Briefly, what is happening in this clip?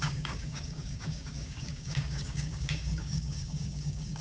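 Opinel folding knife blade rubbed back and forth on a wet 5000-grit Shapton Kuromaku waterstone: a quiet, irregular scratching with small clicks from the strokes.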